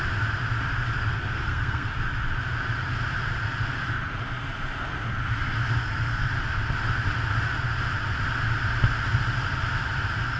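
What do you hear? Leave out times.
Steady rush of wind over a bike-mounted action camera, mixed with the rolling hum of road-bike tyres on asphalt at descending speed, with a deep rumble underneath.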